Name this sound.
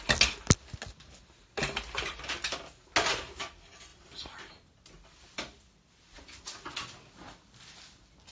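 scuffing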